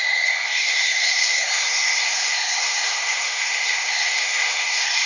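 Small 12-volt electric oil transfer pump running steadily, a high motor whine that settles slightly lower in pitch in the first second. It is pumping gear oil into a rear differential through the filler hole.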